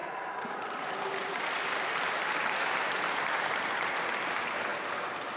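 Audience clapping. The applause swells about half a second in and eases off near the end.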